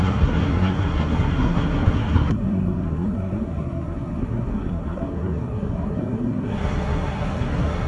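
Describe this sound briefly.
Tank engine running steadily with a low rumble.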